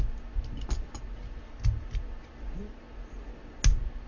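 Plastic Lego bricks clicking as pieces are handled and fitted onto a model: a few separate sharp clicks, the loudest near the end.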